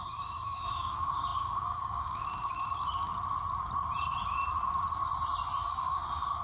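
17-year periodical cicadas: a steady, even droning chorus from the whole brood, with one nearby individual cicada's higher, pulsing buzz on top that breaks off about half a second in, starts again, stops near the end and then comes back.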